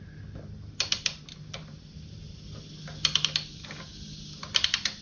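Ratchet wrench clicking in three quick bursts of several clicks each as the handle is swung back on a motorcycle swingarm pivot nut, over a steady low hum. The nut is still running down freely and is not yet tight.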